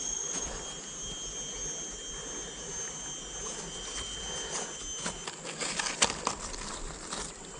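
Steady rush of a fast-flowing stream with a high, steady insect drone that stops about five and a half seconds in. After it, a run of clicks and rustles from hands working a cord among the bankside plants.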